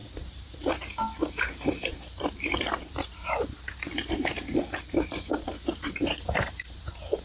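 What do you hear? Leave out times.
A person chewing and crunching food close to the microphone.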